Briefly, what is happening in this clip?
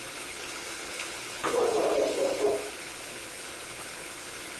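Chicken thighs sizzling steadily as they fry in a pot.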